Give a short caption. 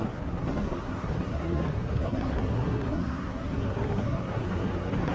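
Motorcycle engine running steadily at cruising speed, with wind rushing over the microphone.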